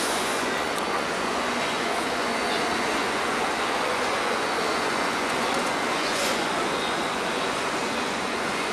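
R188 subway train of the 7 line moving along the platform, its wheels on the rails and its motors making a steady running noise that neither swells nor fades.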